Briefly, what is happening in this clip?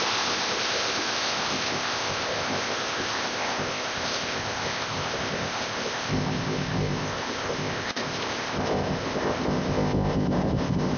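Steady rain with rolls of low thunder.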